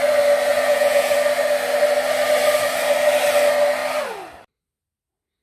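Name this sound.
hair dryer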